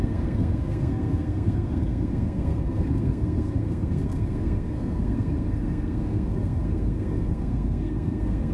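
Steady engine and airflow noise inside the cabin of a Boeing 737-800 with its CFM56 turbofans at high power. It is a dense low rumble with several steady tones held above it.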